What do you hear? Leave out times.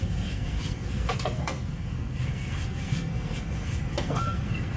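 Street market ambience: a steady low rumble of traffic with scattered clicks, knocks and clinks.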